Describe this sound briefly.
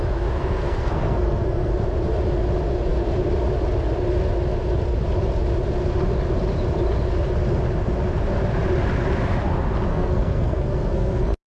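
Wind rushing over the microphone of a camera carried on a moving bicycle, with road and tyre noise.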